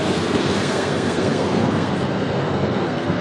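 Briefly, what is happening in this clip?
Steady rushing of wind and waves.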